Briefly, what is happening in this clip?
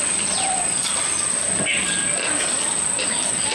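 Close eating sounds: fingers mixing biryani rice on banana leaves, chewing and lip smacks, heard as many small irregular clicks and smacks. Behind them, a steady high-pitched insect drone, like crickets.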